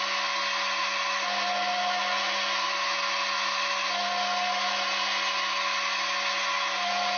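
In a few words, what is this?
lathe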